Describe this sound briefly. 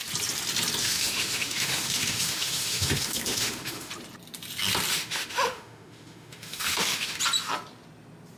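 Kitchen tap running while vegetables are rinsed under it, with rustling and splashing.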